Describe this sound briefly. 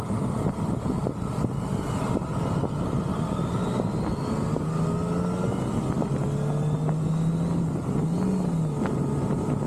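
Motorcycle engine running under way with heavy wind and road noise.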